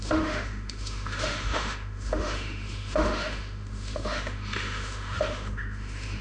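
Knife slicing cooked pork into strips on a plastic cutting board: irregular knocks of the blade reaching the board, the loudest about two and a half seconds in, with soft scraping and squishing of the meat between them. A steady low hum runs underneath.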